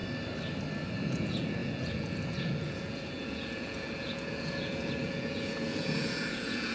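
LGB G-scale model of the Rhaetian Railway Ge 6/6 I 'Krokodil' electric locomotive running slowly. Its ESU LokSound XL V4.1 sound decoder plays electric-locomotive running sound through the model's speaker: a steady hum with a sustained tone that grows stronger partway through, and regular light ticks about twice a second.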